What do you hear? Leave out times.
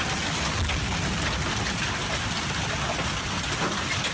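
Heavy hail falling, a dense, steady clatter of hailstones.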